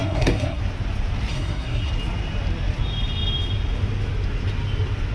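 Steady low rumble of street traffic, with two sharp clicks near the start.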